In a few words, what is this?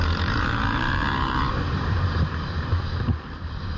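motorcycle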